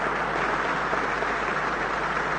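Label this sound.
applause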